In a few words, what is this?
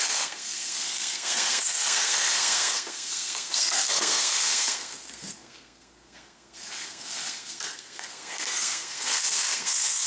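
cardboard box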